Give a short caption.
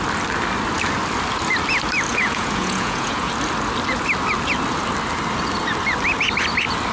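Ducks and ducklings calling.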